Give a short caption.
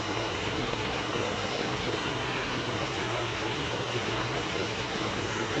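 Steady rush of river rapids.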